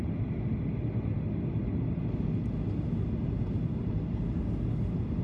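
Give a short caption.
Steady cabin noise of a Boeing 737-800 on approach with flaps extended: the low rumble of its CFM56-7B turbofan engines and the rushing airflow, heard inside the cabin at a window seat.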